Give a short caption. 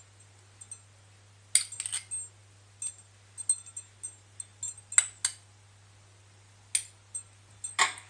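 Scattered light clinks and taps of a spoon against a glass bowl and a steel cake plate as sugar syrup is spread on a sponge cake layer.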